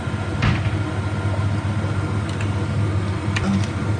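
Steady low hum of a household appliance or fan, with one sharp click a little over half a second in and a few faint ticks later.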